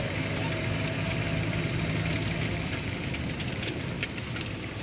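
Engine and road noise inside the cab of a GAZelle van driving in city traffic: a steady hum, whose low tone eases about three seconds in.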